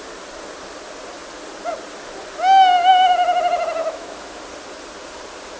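Owl hooting: one short note about one and a half seconds in, then a long quavering hoot of about a second and a half that falls slightly in pitch. A faint steady hiss runs underneath.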